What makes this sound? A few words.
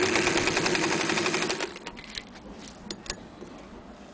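sewing machine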